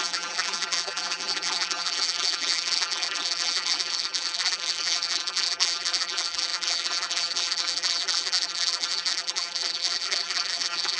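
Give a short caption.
Metal lathe running in back gear while turning a weld-built-up steel part: a steady, fast rattle from the geared headstock under the cutting tool.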